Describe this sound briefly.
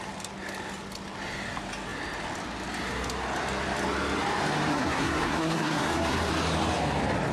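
Steady wind and road noise from a bicycle-mounted camera on a climb.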